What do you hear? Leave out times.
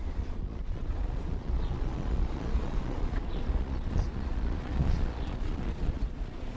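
Wind buffeting the microphone outdoors: a steady low rumble, with a few faint clicks.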